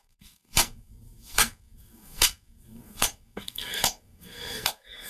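Sharp clicks or snaps repeating at an even, slow beat, a little more than one a second, seven in all.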